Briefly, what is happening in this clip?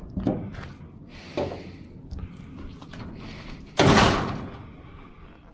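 Metal wire display rack clanking and rattling as it is pushed and wrestled into the back of a van loaded with scrap.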